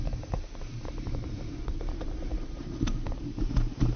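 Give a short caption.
Soft rubber spikes of a puffer ball brushed and swept over a Blue Yeti microphone's grille, close to the mic, giving a dense, uneven low rumbling rustle. Light clicks from fingernails tapping the grille are scattered through it.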